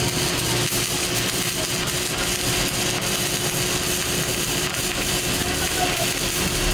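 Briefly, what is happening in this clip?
Electric arc welding: a steady crackling hiss from the arc, over a constant hum, running without a break.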